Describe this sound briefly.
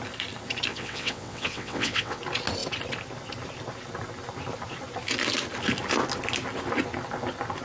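A knife chopping thick green onions on a plastic cutting board, in scattered knocks.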